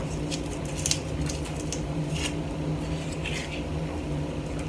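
Foil wrapper of a bouillon cube being peeled open by hand: faint, scattered crinkling rustles, several in a row.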